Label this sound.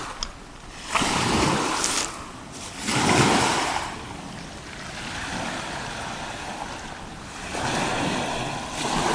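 sea waves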